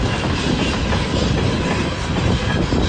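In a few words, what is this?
freight train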